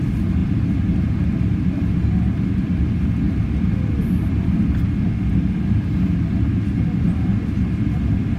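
Steady low rumble of a Boeing 777-300ER's cabin noise, heard from a rear seat during landing.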